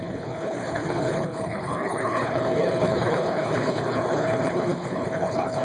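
Vehicle engine running steadily, with a constant hum over a low mechanical rumble.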